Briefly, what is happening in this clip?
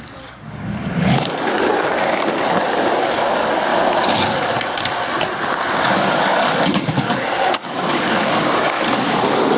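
Skateboard wheels rolling over concrete in a steady grinding rumble that drops out briefly a few times, with several sharp clacks of the board popping and landing.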